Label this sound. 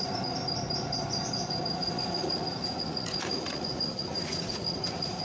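insect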